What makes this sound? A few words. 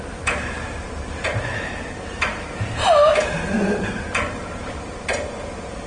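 clock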